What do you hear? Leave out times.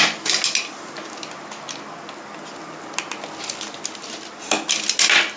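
A thin wooden model-building piece being cut by hand.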